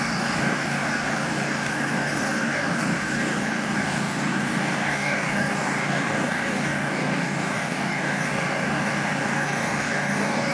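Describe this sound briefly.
Argo 8x8 amphibious ATV engine running steadily.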